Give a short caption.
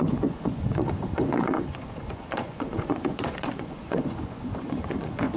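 A fishing kayak on the water: water slapping and lapping at the hull, with irregular light knocks and clatters scattered through, under a low rumble.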